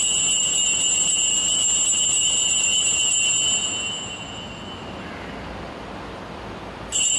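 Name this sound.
bell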